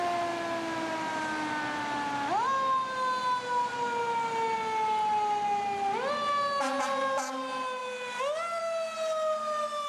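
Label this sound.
fire siren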